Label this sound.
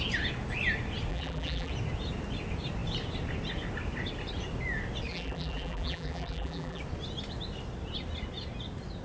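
birds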